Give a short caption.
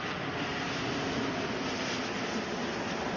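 Jet engines of a Boeing 777 airliner on final approach, growing closer: a loud, steady rushing jet noise with whining tones that slowly glide in pitch as it nears.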